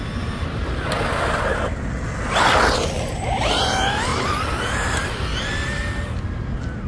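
RC truck's electric motor whining, its pitch rising and falling with the throttle, over a steady low rumble. Two bursts of hissing noise cut in, the louder one about two and a half seconds in.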